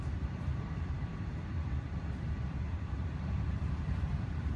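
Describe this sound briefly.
Cabin noise inside a Melbourne Metro suburban electric train running at speed: a steady low rumble from the wheels on the rails, with a faint steady tone above it.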